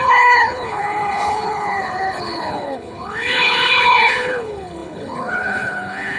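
Two domestic cats caterwauling at each other in a face-off: long, wavering yowls that rise and fall and overlap, the threat calls that come before a cat fight. The yowling swells loudest near the start and again about halfway through.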